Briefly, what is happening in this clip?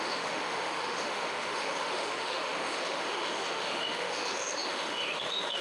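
Steady rushing of a river in spate.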